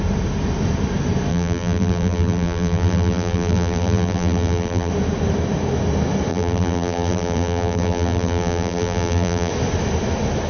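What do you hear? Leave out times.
Belgian HLE 11 electric locomotive 1182 pulling its train out of an underground platform, its traction motors whining and rising in pitch as it accelerates.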